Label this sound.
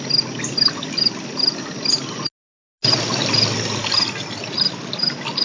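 cricket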